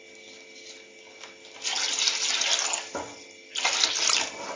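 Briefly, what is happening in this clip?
A spoon stirring watery masala gravy in a metal pot: wet swishing and sloshing in several strokes.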